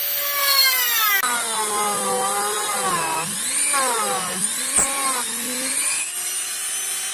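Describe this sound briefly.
Mollar mini rotary grinder, mounted as a drill press, spinning up to speed and drilling into wood. Its high whine dips in pitch and recovers several times as the bit is pressed in.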